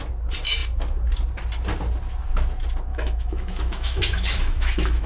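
Irregular light clicks and taps of hand work with small parts in a paint-brush workshop, over a steady low hum.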